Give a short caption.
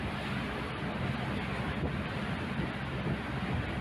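Wind buffeting the microphone and water rushing past the hull of a river cruise boat under way, over a low, steady engine drone.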